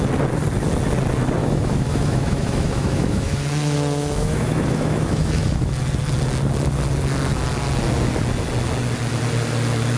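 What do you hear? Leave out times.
Yuneec Typhoon G drone's electric motors and propellers buzzing in flight, heard through the GoPro it carries, with wind rushing over the microphone.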